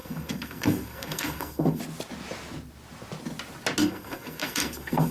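Scattered light knocks, bumps and rustling from someone groping about under a wooden table, about five separate knocks spread irregularly.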